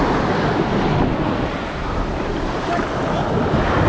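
Surf washing up the beach, with wind buffeting the microphone.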